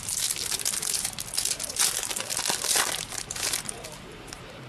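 Foil trading-card booster pack being torn open and crinkled by hand, a run of crackling rips with the sharpest around two and three seconds in. The crinkling dies away about four seconds in as the cards are drawn out.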